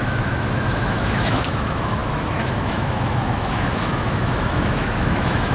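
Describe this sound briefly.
Steady rain-storm ambience: a continuous hiss of rain with a low, unbroken rumble underneath and scattered ticks of drops.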